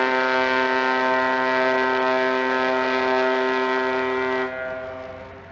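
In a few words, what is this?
ship horn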